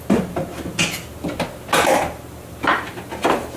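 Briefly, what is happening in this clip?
Kitchen items being handled on a shelf: about a dozen light, irregular knocks and clinks as containers are touched, picked up and set down.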